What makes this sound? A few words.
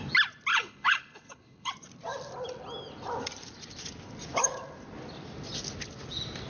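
dog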